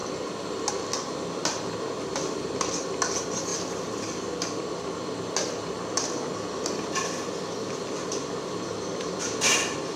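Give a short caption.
Metal ladle stirring a pot of boiling soup, clinking and scraping against the metal pot in scattered knocks, over the steady bubbling of the boil.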